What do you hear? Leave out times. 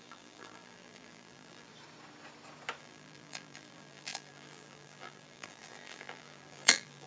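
Scattered soft clicks and taps from a hot glue gun as dots of glue are laid along the edge of a cardboard square, over a faint steady hum.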